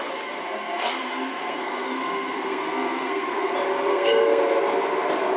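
Electric train pulling away from a station, heard from inside the carriage: a brief burst of noise at the start, then the motor whine and running noise gradually rise in pitch and loudness as it gathers speed.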